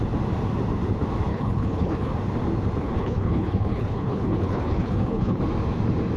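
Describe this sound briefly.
Passenger train passing a station at speed without stopping.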